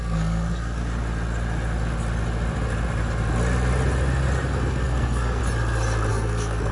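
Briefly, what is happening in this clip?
Diesel engine of a heavy earthmoving machine running continuously.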